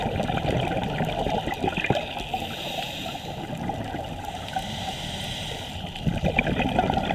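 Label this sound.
scuba bubbles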